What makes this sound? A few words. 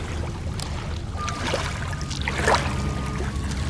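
lake waves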